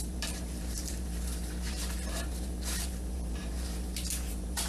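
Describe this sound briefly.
Metal tongs clicking and scraping against a sheet pan as pieces of fried chicken are turned over, a scattering of light clicks, over a steady low hum.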